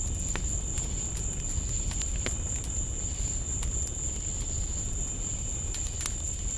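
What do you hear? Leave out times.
Night insects such as crickets keep up a continuous, steady high-pitched trill. Scattered faint clicks come through it.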